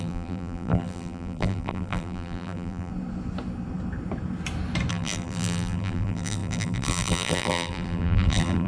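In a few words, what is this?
gas torch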